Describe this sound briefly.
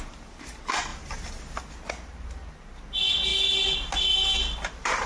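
Plastic audio cassette cases being handled, giving irregular sharp clicks and clacks.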